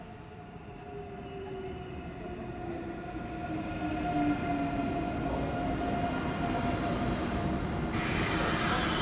Limburg Süd, ICE Bahnhof / station - Zug Ankunft / train arrival
ICE aus Frankfurt kommt an.
Der Bahnhof Limburg Süd liegt in der Nähe der mittelhessischen 36.000-Einwohner-Kreisstadt Limburg auf dem Eschhöfer Feld-Gebiet des Limburger Stadtteils Eschhofen beim Streckenkilometer 110,5 der Schnellfahrstrecke Köln–Rhein/Main [...]Durchfahrende ICE können den Bahnhof darauf ohne Geschwindigkeitsverminderung mit bis zu 300 km/h passieren.
ICE from Frankfurt arrives.
The station is served by regular InterCityExpress services. Due to Limburg's relatively small size, passenger traffic is rather low, although commuters to Frankfurt am Main value the fast connections. Some 2,500 people use the station daily. The station has four tracks in total, of which two are equipped with a platform and two allow through trains to pass the station unobstructed at speeds of up to 300 km/h. Track one's platform, used by trains to Frankfurt, Mainz and Wiesbaden, also houses the ticket office. A bridge connects it to track four, which is used by trains going to Köln.
Limburg an der Lahn, Germany, August 2009